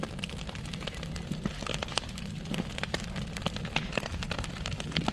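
Large brush-and-wood bonfire burning, with many sharp, irregular crackles and pops over a low steady rumble.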